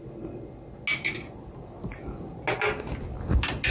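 A metal spoon clinking a few times against a bowl and a pan as sauce is spooned out: one clink about a second in, then several close together near the end.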